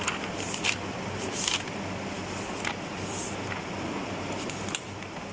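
Pages of a paper notebook being flipped by hand: a series of short papery swishes over a steady low hum.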